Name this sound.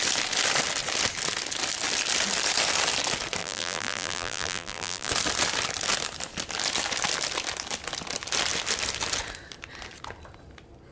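plastic packaging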